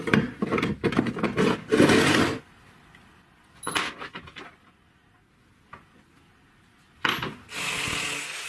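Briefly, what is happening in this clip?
Metal parts clattering and knocking on a wooden workbench.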